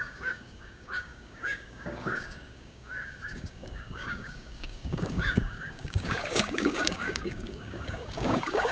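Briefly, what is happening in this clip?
A flock of wild geese honking as it flies overhead.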